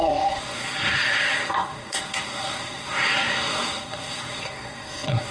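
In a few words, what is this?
doorbell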